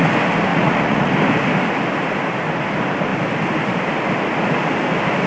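Sea waves breaking and washing over a rocky shoreline: a steady rushing surf.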